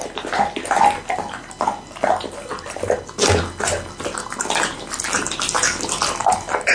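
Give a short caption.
Pit bull chewing chunks of raw cow kidney close to the microphone: a steady run of wet smacking chews in an uneven rhythm, with a few louder smacks.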